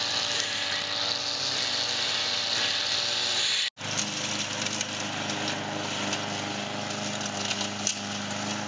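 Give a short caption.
A string trimmer's (whipper snipper's) small engine running steadily at a high pitch.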